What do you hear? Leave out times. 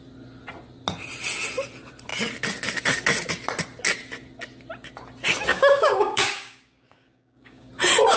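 A person laughing in two bursts.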